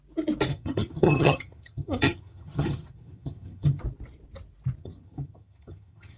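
Sounds of eating noodles by hand from a plate: scattered soft clicks, clinks and mouth smacks, fewer and fainter toward the end. A short hummed voice sounds right at the start.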